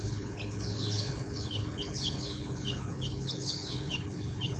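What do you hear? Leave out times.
Partridge chick peeping.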